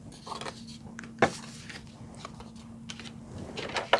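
Paper cards and kraft card-stock tags being handled and set down on a work mat: soft rustling and light taps, with one sharp tap about a third of the way in and a flurry of rustling near the end.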